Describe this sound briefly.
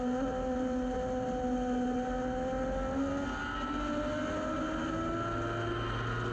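Thunder Roadster race car's engine heard from inside its open cockpit, pulling hard with its pitch climbing slowly on each straight and dropping sharply several times as the driver brakes and downshifts for corners. A steady rush of wind and road noise lies underneath.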